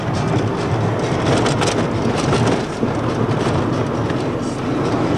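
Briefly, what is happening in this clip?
Steady road and engine noise inside a moving car's cabin, heard through a camcorder microphone, with indistinct voices underneath.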